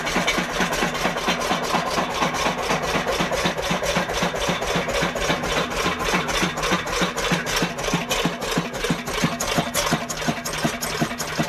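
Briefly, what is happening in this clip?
Old 10-horsepower stationary engine, dated 1975, running steadily with a fast, even firing beat.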